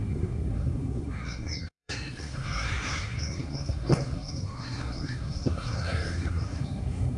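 Birds calling around a lake: a harsh, crow-like call about two and a half seconds in, over a steady run of high, evenly repeated chirps and other scattered chirps. A low steady rumble sits underneath, with one sharp click in the middle, and the sound drops out for a moment about one and a half seconds in.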